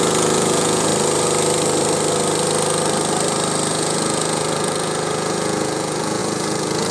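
Motor boat's engine running steadily.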